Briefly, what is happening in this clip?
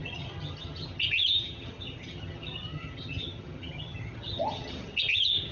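Red-whiskered bulbul singing.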